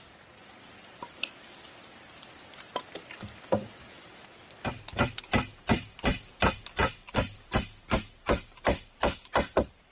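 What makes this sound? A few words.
chopping wood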